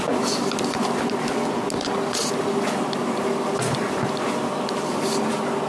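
Scattered light clinks and knocks of kitchenware being handled, with the sharpest knock about three and a half seconds in, over a steady faint hum.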